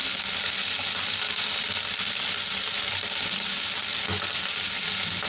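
Chicken liver pieces sizzling in hot oil in a non-stick kadhai: a steady hiss dotted with small pops and crackles, one sharper pop about four seconds in. The liver is fried through and browned.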